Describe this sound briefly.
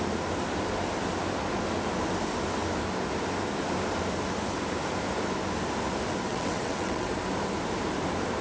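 Steady rushing hiss of air in a paint spray booth: compressed air through a hose-fed spray gun applying paint, together with the booth's ventilation, with a faint steady tone running through it.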